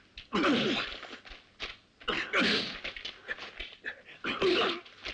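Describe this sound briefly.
Two men brawling.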